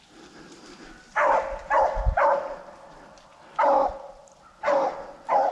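Rabbit-hunting dogs barking on the chase of a swamp rabbit: six short, loud barks in two clusters, three close together about one and a half seconds in and three more spread over the next two seconds.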